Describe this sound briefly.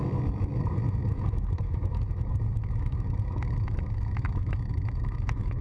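Steady low rumble of wind on the microphone and tyres rolling over the ground, heard from a GoPro on a bicycle's handlebar while riding.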